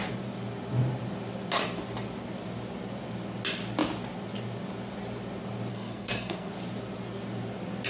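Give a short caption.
Metal utensil clinking and scraping against a large aluminium pot as noodles and vegetables are tossed and mixed.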